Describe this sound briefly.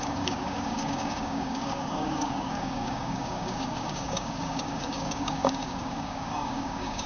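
Roborovski dwarf hamsters scurrying through wood-shaving bedding: light scratching and rustling over a steady background noise, with two sharp clicks.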